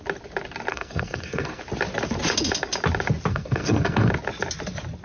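Crankcase splitter's threaded screw being turned by its T-handle against the crankshaft of a Husqvarna 395 XP, giving a rapid, irregular run of small clicks and creaks as the crankcase halves are forced apart. The clicking pauses briefly near the end.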